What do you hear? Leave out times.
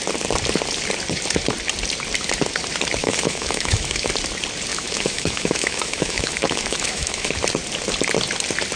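Rainfall: a steady hiss with many separate drops striking, some louder than others.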